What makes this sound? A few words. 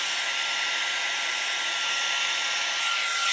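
heat gun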